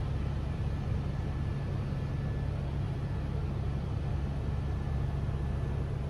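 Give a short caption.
Steady, unchanging low rumble and noise of a moving vehicle as heard from inside, with a few faint steady whining tones over it.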